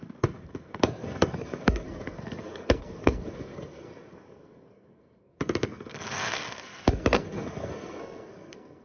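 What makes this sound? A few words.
fireworks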